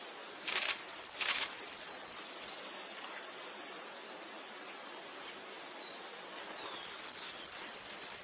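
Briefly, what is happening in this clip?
A songbird singing one phrase over and over.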